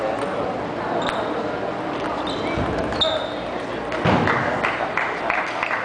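Table tennis balls clicking off paddles and tables across a busy hall, over a hubbub of voices, with a louder burst about four seconds in.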